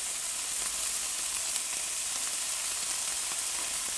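Thick steaks sizzling on the grate of an Enders eFlow Pro 2 Turbo electric grill, just laid on with the turbo zone heated toward 400 degrees: a steady, even hiss.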